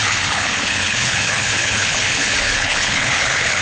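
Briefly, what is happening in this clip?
Battery-powered toy train engines running on plastic track: a steady whirring hiss of small motors and wheels that swells and fades slightly.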